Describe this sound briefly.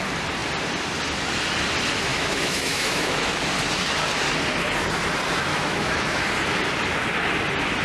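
Thunderstorm: heavy rain pouring in a strong wind, a loud, steady rush with wind buffeting the microphone.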